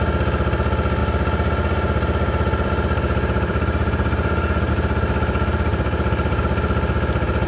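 Kawasaki Ninja sport bike engine idling steadily with an even, rapid firing pulse.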